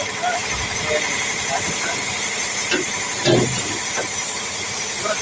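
Compressed-air gravity-feed paint spray gun hissing steadily as it sprays paint onto a steel body panel. About three and a half seconds in there is a brief louder sound.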